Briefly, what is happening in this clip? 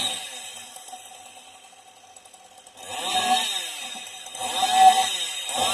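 Chainsaw limbing a felled hemlock.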